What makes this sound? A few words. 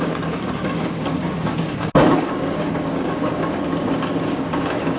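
foam shredder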